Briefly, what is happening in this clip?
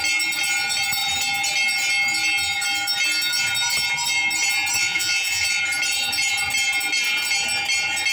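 Temple bells ringing rapidly and without a pause, a steady metallic jangle that holds for the whole time.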